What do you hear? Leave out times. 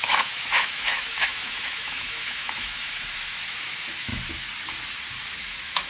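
Carbonated soda fizzing with a steady hiss.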